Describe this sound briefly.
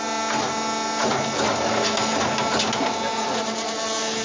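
Ron Arad's 'Sticks and Stones' chair-crushing machine running: a steady motor hum under irregular loud cracks and bangs as a chair is crushed and pushed out into its mesh chute. Crowd voices are faintly heard behind.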